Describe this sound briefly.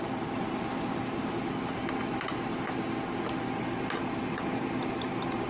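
Small screwdriver working the screws of a laptop's 2.5-inch drive caddy.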